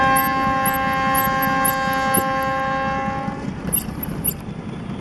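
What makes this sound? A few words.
train horn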